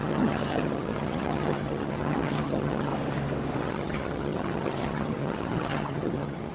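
Forest stream rushing over rocks, with short splashes every second or so as someone wades through the water.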